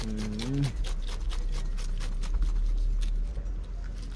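Kitchen knife cutting the rind off a whole pineapple: a quick, uneven run of short slicing strokes, several a second.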